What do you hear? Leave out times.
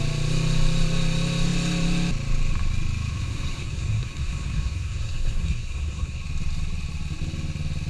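Kawasaki Z250FI motorcycle's parallel-twin engine running as the bike is ridden along, heard from the rider's seat, the engine note rising and falling with the throttle.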